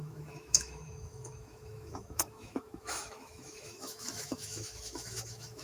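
A person chewing a mouthful of food with her mouth closed, with a few short sharp clicks scattered through.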